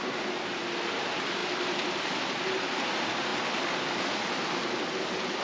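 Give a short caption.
Garden fountain jet splashing into a brick-walled pool, a steady rushing of falling water.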